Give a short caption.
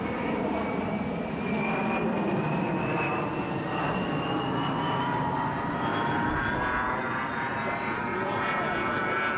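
Fairchild A-10 Thunderbolt II's twin turbofans whining as the jet flies overhead.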